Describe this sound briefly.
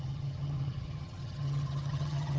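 Formula Offroad buggy engine running hard as it climbs a dirt hill.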